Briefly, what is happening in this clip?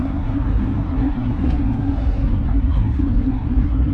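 Continuous wind rumble on the microphone and road noise while riding a bicycle, with a steady low hum underneath.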